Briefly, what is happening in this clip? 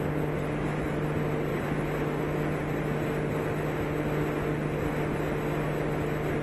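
Steady hiss with a low, even electrical hum and no voice: the background noise of the recording and its sound system.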